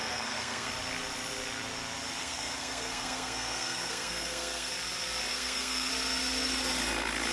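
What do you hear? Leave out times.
Radio-controlled model helicopter flying overhead: a steady high-pitched whine from its motor and rotors.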